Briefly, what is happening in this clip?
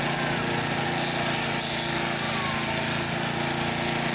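Small gas engine of a wood chipper-shredder running rough and uneven just after starting.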